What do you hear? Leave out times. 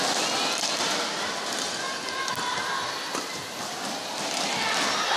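Badminton rally in an arena.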